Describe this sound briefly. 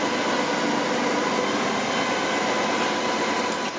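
Truck engine running at raised revs with a crane's hydraulics whining.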